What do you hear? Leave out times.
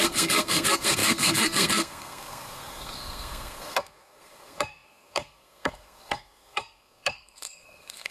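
A Silky Bigboy 2000 folding pull saw cutting through a green pole in quick, even strokes, in two runs with a short pause.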